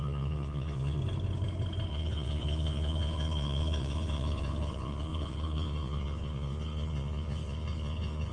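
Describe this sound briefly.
Ford Fairlane's engine idling through its dual exhaust, a steady low rumble.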